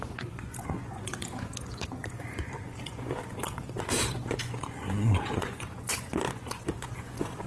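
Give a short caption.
Close-miked eating by hand: fingers squishing and mixing sticky buckwheat dhido with curry on a brass plate, with chewing and mouth smacks.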